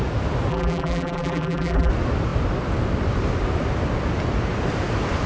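Sea surf washing on the shore, mixed with wind buffeting the microphone: a steady rushing noise with a heavy low rumble.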